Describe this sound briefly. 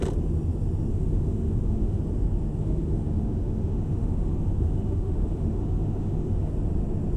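A car driving on a road: steady low tyre-and-engine rumble.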